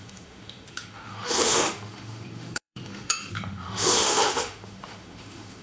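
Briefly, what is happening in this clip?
Close-up eating sounds from a bowl of chicken noodles: a metal fork clinks and scrapes against a ceramic bowl, with wet chewing between the clinks.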